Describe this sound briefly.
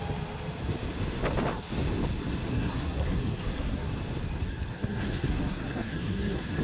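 Wind buffeting the microphone over steady rolling road noise while riding along a street.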